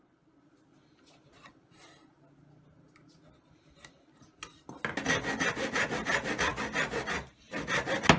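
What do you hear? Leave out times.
Hand saw cutting pine rails in several runs of quick back-and-forth strokes, with a chisel working out the waste of a lap-joint notch.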